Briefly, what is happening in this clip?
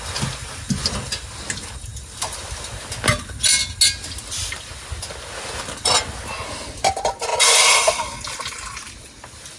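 Metal camp cookware handled: many separate clinks and knocks of pots, lids, cups and a steel vacuum flask.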